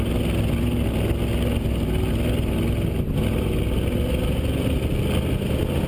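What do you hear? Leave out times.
Rally car's engine running hard over a dirt course, its note rising and falling as the car speeds up and slows.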